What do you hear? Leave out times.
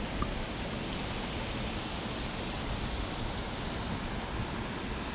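Steady rushing noise, spread evenly from low to high, with uneven low buffeting underneath.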